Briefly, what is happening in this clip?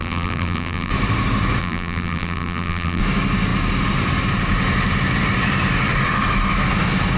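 Motorcycle engines running at low riding speed.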